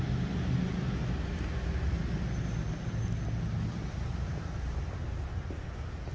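City street traffic: a steady low rumble of motor vehicles, easing off slightly toward the end.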